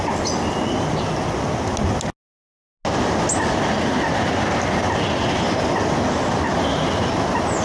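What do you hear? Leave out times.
Small garden birds calling faintly: scattered brief high chirps and a few short falling whistles over a steady rushing background noise.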